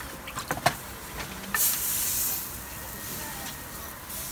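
Crepe batter hissing on a hot round crepe griddle as it is spread thin with a wooden spreader, the hiss strongest briefly about two seconds in. Two sharp utensil clinks come in the first second, the louder one just under a second in.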